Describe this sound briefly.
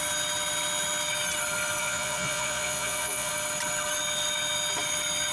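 Electric potter's wheel running with its motor giving a faint steady whine made of several high tones, with a few light ticks.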